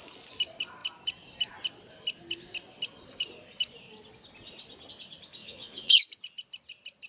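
Fischer's lovebird chirping: sharp, high chirps in quick runs of about five a second, broken by short pauses. A brief, loud, harsh burst comes about six seconds in.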